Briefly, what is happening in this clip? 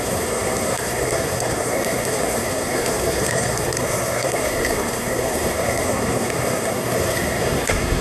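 Open cooking fire crackling under a roasting pork head: a steady hiss with scattered sharp pops.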